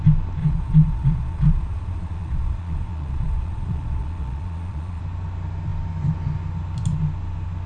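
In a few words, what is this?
hum and clicks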